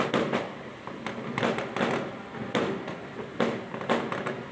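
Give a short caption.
Fireworks going off repeatedly: a dense run of sharp bangs.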